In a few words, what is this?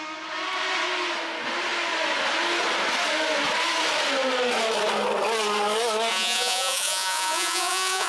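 race car engine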